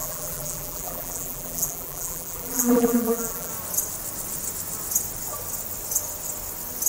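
Insects chirping steadily in a high-pitched chorus, with louder chirps about once a second. A brief pitched call sounds about two and a half seconds in.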